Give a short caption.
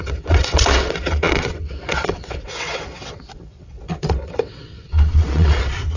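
Hard plastic parts of a toy construction playset clicking as they are worked by hand.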